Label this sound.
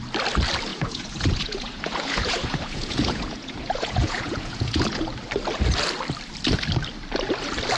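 water lapping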